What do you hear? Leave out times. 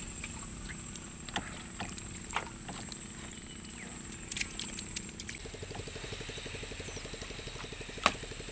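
A wooden paddle dipping and pulling through river water beside a wooden boat. The water sloshes and trickles.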